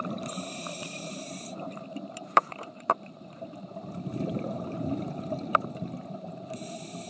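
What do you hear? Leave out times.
Scuba diver breathing through a demand regulator underwater.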